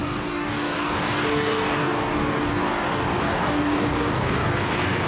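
Road traffic of motorbikes and cars passing on a city bridge: a steady rush of engines and tyres that swells about one and a half seconds in.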